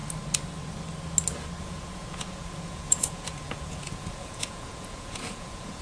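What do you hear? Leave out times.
Scattered sharp clicks of a computer mouse and keyboard at irregular intervals, several in quick pairs, over a faint steady electrical tone.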